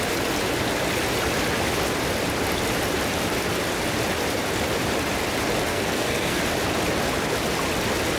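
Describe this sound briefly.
Treated wastewater rushing and churning through a concrete effluent channel: a steady, even rush of water.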